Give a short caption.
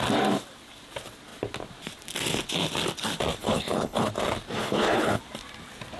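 Serrated bread knife sawing through the crusty loaf of homemade walnut bread.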